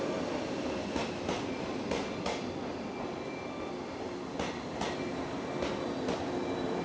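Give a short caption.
Electric train running slowly into the station, wheels clicking over rail joints under a rumble, with faint thin squeals from the wheels or brakes.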